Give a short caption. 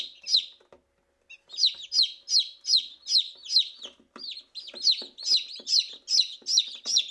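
Day-old chicks peeping continuously.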